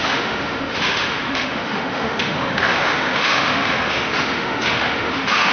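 Play-by-play noise of a team game: repeated thuds and taps with short bursts of scraping hiss over a steady crowd-and-room hubbub.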